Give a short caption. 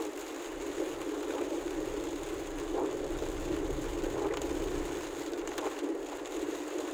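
Steady rain and tyre noise on a wet road, heard from inside a moving car, with scattered light ticks.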